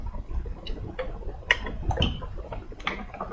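Irregular light clicks and taps, about a dozen, as hands handle a PC power supply's metal chassis and parts.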